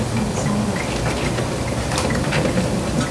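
Champagne pouring from two bottles into a glass drink dispenser of iced tea, a steady low pour sound with the faint crackle of fizzing bubbles.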